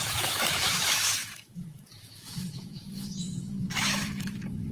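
Small electric RC off-road car driving over grass: its wheels brush through the grass with a rustling hiss, which drops away briefly under two seconds in. After that the small motor and gears hum steadily, with one short rustle of the tyres about four seconds in.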